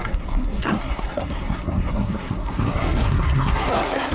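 Wind buffeting the microphone over choppy water lapping against a rocky shore, a steady low rumble with scattered small clicks.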